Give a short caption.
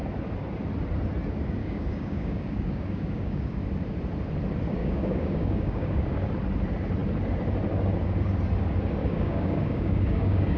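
Formation of military helicopters, one of them a tandem-rotor Chinook, flying past. Their rotor and engine noise is a steady low hum that grows gradually louder as they approach.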